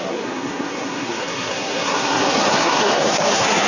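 Surf breaking and washing up the beach, growing louder about one and a half seconds in, with wind buffeting the microphone.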